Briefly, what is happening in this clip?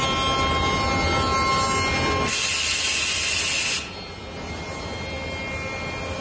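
Hundegger Robot-Drive CNC timber joinery machine running, its robot-arm spindle machining a timber beam with a steady high whine of several tones.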